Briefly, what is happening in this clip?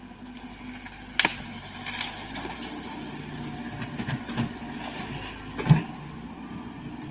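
Komatsu PC78US mini excavator's diesel engine running steadily as the machine digs. Scattered sharp knocks and cracks come from the bucket working through soil and bamboo.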